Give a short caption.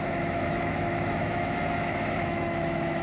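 Heavy diesel engines of a mud-stuck tracked John Deere 8410 and the Kirovets K-701 towing it, running hard under load.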